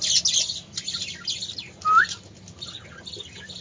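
Birds chirping in quick high bursts, with one clear rising whistled note about two seconds in.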